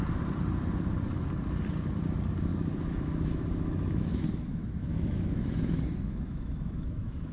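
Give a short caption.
Cat purring steadily close up as it is stroked, a low continuous rumble.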